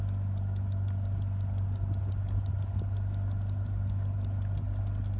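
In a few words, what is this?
boat engine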